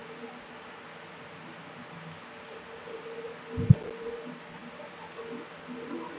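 Computer mouse clicking a few times, faint and short, with one sharper, louder click about four seconds in, over a faint steady hum.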